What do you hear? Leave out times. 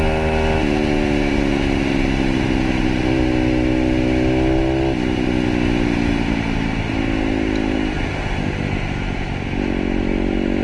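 Pitster Pro 160cc pit bike's single-cylinder four-stroke engine running under way, heard from on the bike. The engine note slowly rises and falls.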